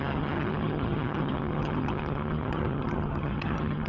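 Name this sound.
bridge collapse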